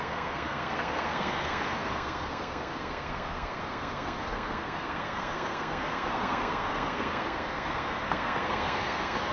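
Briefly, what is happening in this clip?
City traffic on rain-wet asphalt.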